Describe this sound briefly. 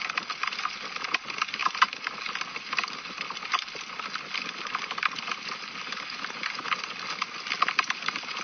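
Wood logs burning in a fireplace, crackling steadily with many small quick pops over a soft hiss.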